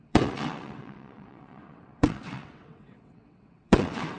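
Raccoon Fireworks 'Voo Doo' firing aerial shots: three sharp bangs a little under two seconds apart, each trailing off in a fading crackle.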